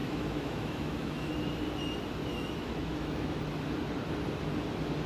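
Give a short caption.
JR West 681 series electric train rolling slowly to a stop, with a steady low hum and rumble.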